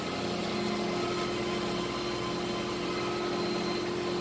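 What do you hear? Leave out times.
WindyNation 8-inch electric linear actuators running with a steady motor whir as they lower the jet boat's motor hatch and raise it again.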